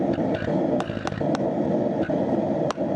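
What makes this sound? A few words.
hammer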